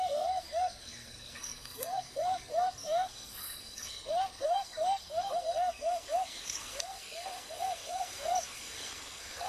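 A bird calling loudly in repeated bursts of four to nine short whistled notes, each note rising and then dropping, about four notes a second, with short pauses between bursts.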